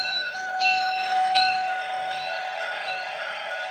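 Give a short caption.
Model freight train rolling past.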